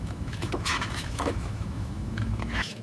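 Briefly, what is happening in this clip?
Glossy pages of a K-pop album's photo book being turned quickly, paper rustling and flapping in several quick strokes.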